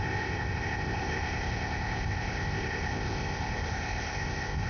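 Propane burner running under a stainless steel pot of maple sap at a rolling boil: a steady low rumble with the bubbling of the sap as it boils down toward syrup at about 220 degrees.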